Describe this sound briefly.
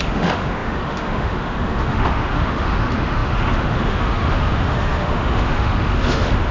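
Steady city traffic noise with the rush of moving air, heard from a bicycle riding among cars on a busy street.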